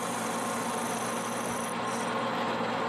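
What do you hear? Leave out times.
Monarch engine lathe running under power, its tool turning a steel rake spindle.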